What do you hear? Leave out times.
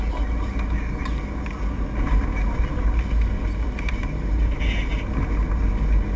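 Sportfishing boat's engines running steadily, a deep low drone with a noisy wash over it, heard from a camera mounted in the cockpit.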